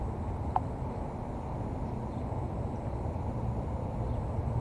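Outdoor background by the water: a steady low rumble with one short, sharp chirp about a second in.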